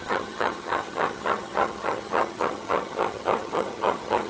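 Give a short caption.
Steam locomotive working a train as it approaches.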